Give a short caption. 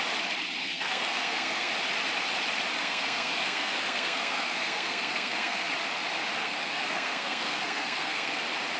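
Shallow rocky river rushing over small rapids and cascades: a steady, even rush of water.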